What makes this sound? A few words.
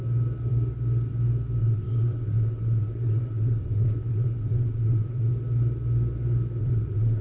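hum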